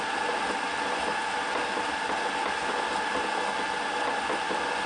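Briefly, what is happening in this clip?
Small lathe running steadily with a constant whine from its motor and drive, while a 2.3 mm drill bit in the tailstock chuck bores into the spinning acetal rod.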